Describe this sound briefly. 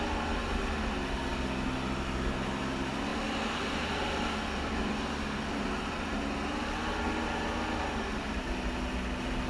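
Kawasaki JS550 stand-up jet ski's two-stroke twin engine running under way, its pitch repeatedly rising and falling with the throttle.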